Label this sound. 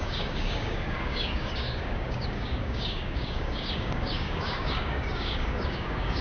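bird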